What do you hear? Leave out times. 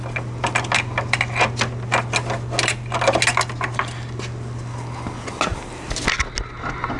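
Rapid light clicking and rattling of a Powerlet adapter cord and its plug being fed down between plastic and metal parts under a motorcycle seat.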